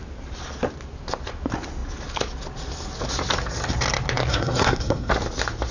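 Paper and thin white card rustling and crinkling as an iPad box's document pack (quick start guide and card sleeve) is handled and pulled apart by hand. It is a string of small sharp snaps and rustles that grows busier in the second half, with one louder snap near the end.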